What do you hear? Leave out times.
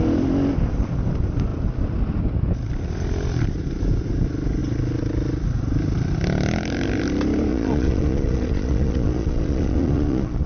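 KTM 500 EXC single-cylinder four-stroke enduro motorcycle being ridden on a dirt track, its engine pitch rising and falling as the rider rolls on and off the throttle and shifts gears.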